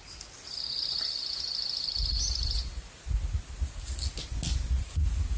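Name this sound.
knock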